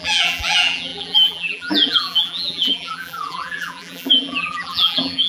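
Parakeets chirping and squawking in short notes that slide up and down in pitch, one call after another.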